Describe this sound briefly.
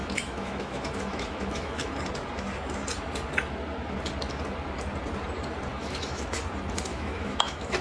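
Close-miked eating: chewing of braised pork and vegetables with wet mouth sounds, and scattered sharp clicks of wooden chopsticks against the bowl. A steady low hum and hiss lie underneath.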